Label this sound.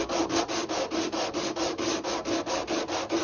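sandpaper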